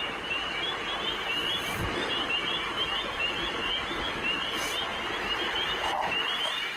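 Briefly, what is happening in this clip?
Night chorus of spring peepers: a dense, steady mass of high peeping frog calls. A few faint clicks come now and then.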